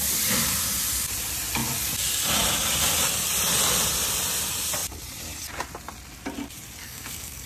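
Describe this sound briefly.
Mushroom brisket sizzling on a hot grill.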